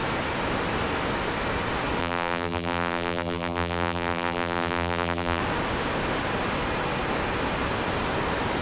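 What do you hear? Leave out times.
Steady rush of airflow over the onboard camera microphone of a small Eachine Micro Skysurfer RC plane in flight, with a faint motor and propeller whine that wavers slightly in pitch under it.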